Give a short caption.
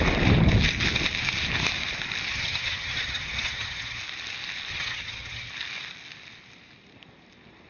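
Surf washing over a GoPro that lies buried in the sand at the water's edge, picked up by the camera's own microphone.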